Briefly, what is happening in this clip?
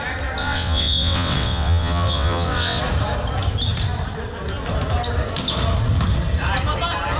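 Indoor volleyball match sounds in a large, echoing gym: players and spectators calling out and shouting throughout, over repeated thuds of the ball being hit and bouncing, with short high squeaks scattered through.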